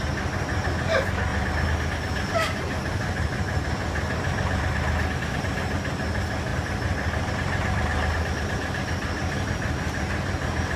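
Baggage conveyor belt running with a steady mechanical hum, with two short clicks about a second and a half and two and a half seconds in.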